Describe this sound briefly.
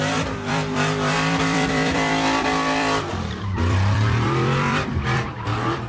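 Car engine revving hard with the tires spinning and squealing.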